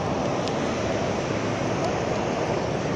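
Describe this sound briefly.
Steady sea surf breaking and washing up a sandy beach, mixed with wind.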